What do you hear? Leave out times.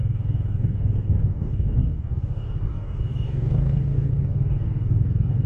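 Motorbike engine running steadily while riding, with road rumble.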